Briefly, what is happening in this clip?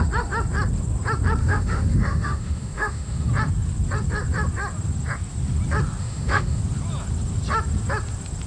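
Young German Shepherd barking over and over in quick strings of short, high barks with brief pauses, as it is worked up by the handler's agitation in bitework. A steady low rumble runs underneath.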